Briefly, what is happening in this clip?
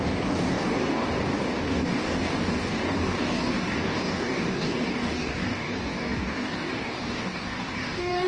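Diesel-hauled train with a rail crane on its wagons rolling past on the tracks: a steady rumble of wheels and engine.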